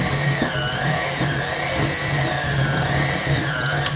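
Electric hand mixer running, its beaters working thick cookie dough; the motor's whine wavers up and down as the load changes. It switches off about three and a half seconds in, followed by a single sharp clack.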